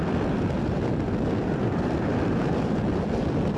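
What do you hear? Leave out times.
Airbus A330-300's two General Electric CF6-80E1 turbofans at takeoff thrust as the airliner rolls past, lifts off and climbs away.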